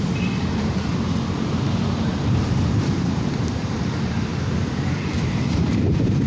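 Steady low rumble of road traffic mixed with wind on the microphone, swelling louder about six seconds in.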